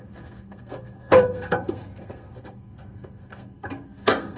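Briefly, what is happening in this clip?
Long-reach pliers clicking and scraping on the metal tab that holds an O2 sensor wire to a car's underbody: a few sharp clicks.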